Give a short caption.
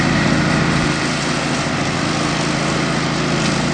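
Grillo Climber ride-on mower's engine running steadily at working speed while it cuts long grass on a steep slope.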